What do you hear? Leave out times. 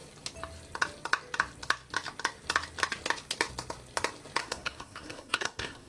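Spoon scraping and tapping against a small bowl as ketchup is worked out of it into a cooking pot.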